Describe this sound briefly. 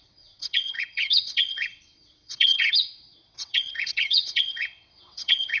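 Male bar-winged prinia (prenjak) calling to a female.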